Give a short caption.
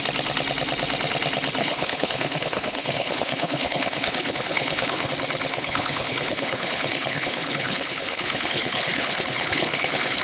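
Flame-eater (vacuum) model engine running fast and steadily on a pure-hydrogen flame, a rapid, even mechanical clatter from its valve and crank as it belt-drives a small DC motor used as a generator.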